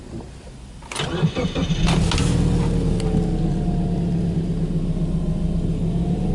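Subaru Legacy Touring Wagon 2.0GT's turbocharged flat-four engine cranked and started, heard from the driver's seat: it catches a little over half a second in with a brief flare of revs, then settles into a steady idle around 1,000 rpm.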